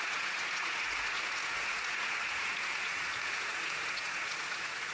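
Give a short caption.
Audience applauding as a speaker is welcomed to the podium.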